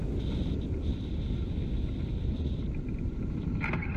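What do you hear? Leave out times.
Dragonfly ultralight landing: a steady loud rush of wind across the open airframe and microphone, with the engine underneath.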